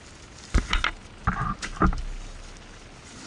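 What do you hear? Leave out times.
Rustling and crinkling of a cloth reptile shipping bag and box packing being handled and opened.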